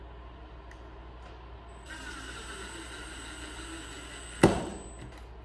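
Cordless drill driving a wood screw into a wooden block: the motor whines steadily for about two and a half seconds, starting a little after one and a half seconds in, and stops with one sharp loud click.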